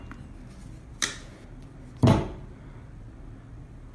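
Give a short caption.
Metal tools clanking as a steel C-clamp and a pair of side cutters are loosened, lifted and set down on the worktable.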